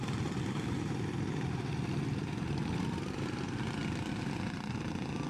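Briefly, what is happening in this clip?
A pack of racing riding lawn mowers with small Briggs & Stratton engines running together at once, a loud steady drone of several motors.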